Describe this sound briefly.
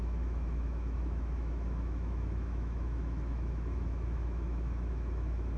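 Sotetsu 9000 series commuter car standing at a station with a steady low hum.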